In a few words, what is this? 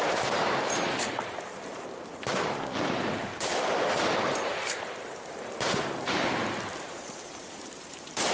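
rifle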